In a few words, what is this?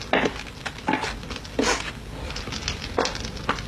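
knocks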